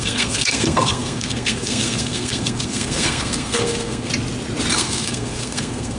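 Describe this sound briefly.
Pneumatic air ratchet running in three bursts.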